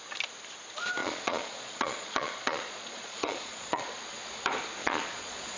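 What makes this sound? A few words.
knocks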